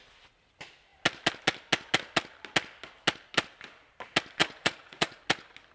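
Tippmann Phenom paintball marker firing rapidly: about twenty sharp pops in two quick strings, starting about a second in, with a short pause in the middle and stopping about a second and a half before the end. Lighter, regular ticks come before the shooting starts.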